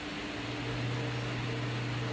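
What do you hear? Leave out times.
High-frequency TPU embossing machine holding its press down on a label: a steady machine hum over a fan-like hiss.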